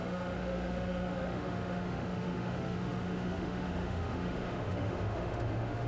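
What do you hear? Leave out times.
Denver International Airport's automated people-mover train running through its tunnel, heard from inside the car: a steady low rumbling hum with a few steady whining tones over it.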